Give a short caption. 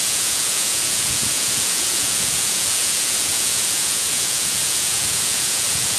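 Mumlava waterfall pouring over rock into its plunge pool: a steady, even rush of falling water.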